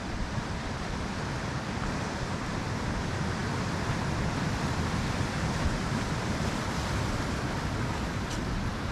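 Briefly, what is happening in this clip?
Ocean surf breaking and washing over a rocky shore.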